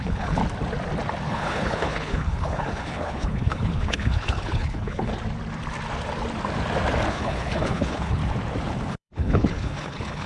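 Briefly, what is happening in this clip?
Water rushing and splashing along the hulls of a Hobie Adventure Island kayak-trimaran sailing, with wind buffeting the microphone.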